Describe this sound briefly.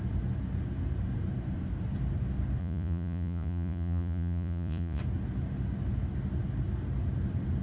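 Boeing 787-9 cabin noise during taxi: a steady low rumble of the engines and air-conditioning, heard from inside the cabin.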